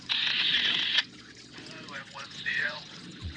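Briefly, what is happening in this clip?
Received 2-metre FM signal from a transceiver's loudspeaker: hiss limited to the voice band that cuts in and out abruptly as the squelch opens and closes, with a weak, garbled voice buried in the noise. A steady low hum runs underneath.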